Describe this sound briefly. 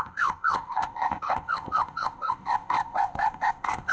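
A dog's rapid high whimpering.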